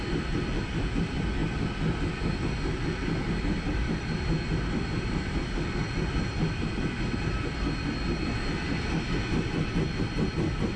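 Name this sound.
steam locomotive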